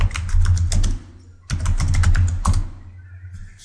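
Keystrokes on a computer keyboard: rapid clicks in two quick bursts of about a second each with a short pause between, typing a short command line and pressing Enter; the typing stops about three seconds in.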